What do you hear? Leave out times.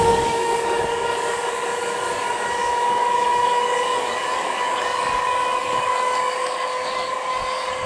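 Electric multiple unit local train running through a station at speed close by, its wheels rumbling and clattering along the passing coaches.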